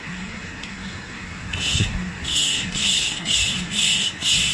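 Shimano freehub ratcheting as the 8-speed cassette is turned backwards by hand, in about seven short clicking bursts, roughly two a second. There is a low knock about two seconds in.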